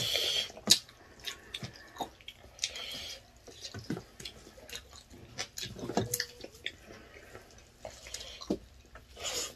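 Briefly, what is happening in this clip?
Close-up eating sounds of two people eating rice and spicy chicken with their hands: wet chewing, lip smacks and slurps in many short irregular clicks.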